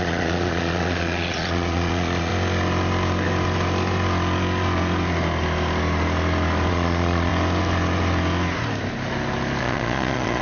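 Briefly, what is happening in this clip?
Quad ATV engine running under load, heard from on board, its engine note shifting several times as the rider changes speed and gears climbing a rough dirt trail.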